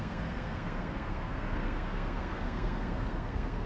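Steady city street traffic noise: cars running and passing in a constant wash with a strong low rumble and no separate events.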